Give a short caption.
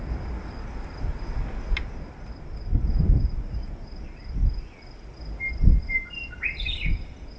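An insect chirping in a steady, rapid high pulse throughout, over low rustling and soft thumps from American badgers digging and scuffling in dirt and dry grass.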